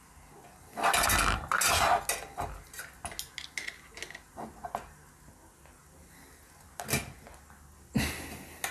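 Clattering and clinking of small metal tools and fan parts being handled on a work table. A loud burst of knocks comes about a second in, then scattered light clicks, and two more knocks near the end.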